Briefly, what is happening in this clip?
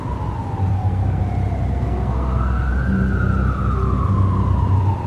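A wailing emergency-vehicle siren.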